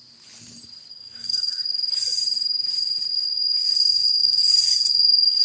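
An insect trilling in one continuous high-pitched tone that comes in loudly about one and a half seconds in, over brief swishes of tall grass brushing against someone walking through it.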